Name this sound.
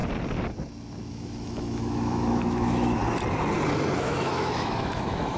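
ATV engine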